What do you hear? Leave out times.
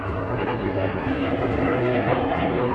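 Jet aircraft flying overhead: a steady engine noise throughout.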